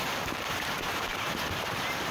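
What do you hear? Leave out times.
Heavy typhoon rain pouring down steadily, with many separate drops hitting close by.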